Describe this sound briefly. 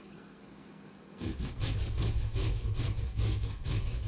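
Peeled potato being grated on a stainless steel hand grater into a metal bowl.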